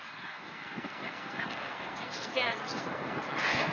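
A woman's voice speaking over microphones, with a low engine rumble from passing traffic or an aircraft that fades out right at the end.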